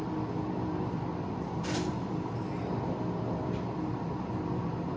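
Train driving simulator playing the running sound of an electric train at about 40 km/h: a steady rumble with a faint hum. There is a brief sharp sound about two seconds in.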